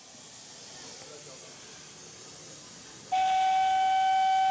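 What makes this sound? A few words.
steam locomotive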